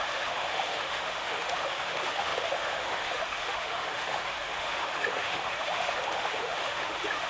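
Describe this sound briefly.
Shallow brook babbling over rocks: a steady, even rush of flowing water.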